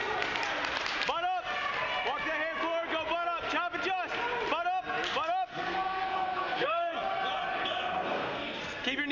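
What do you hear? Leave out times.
Spectators and coaches shouting encouragement and instructions at the wrestlers, several voices overlapping over a crowd murmur.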